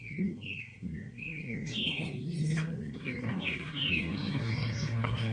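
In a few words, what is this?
bird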